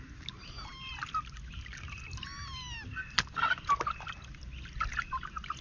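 Birds chirping and calling, many short pitched calls overlapping, with a couple of sharp knocks, one about three seconds in and one near the end.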